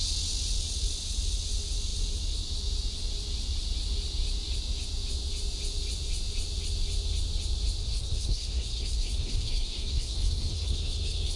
Dayuan Dist., Taoyuan City - Near the airport
Near the airport, traffic sound, Cicada cry, MRT train passes, The plane took off